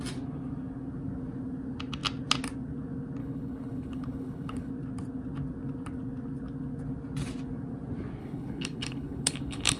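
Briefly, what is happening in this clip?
Scattered small metallic clicks and taps of screws and a screwdriver as the top section of a Getrag DCT470 mechatronic unit is screwed back onto its valve body. The clicks come in small clusters.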